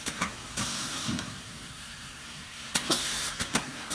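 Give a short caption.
Compressed air hissing in several short bursts from the bowls of AirTAC pneumatic filter-regulator units as a hand works them, with clicks and knocks in between.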